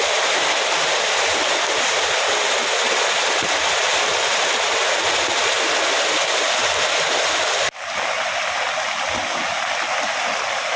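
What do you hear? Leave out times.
Floodwater rushing steadily down a street.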